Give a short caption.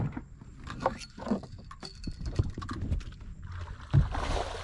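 Knocking and clattering of fishing gear and a landing net against a fiberglass boat deck.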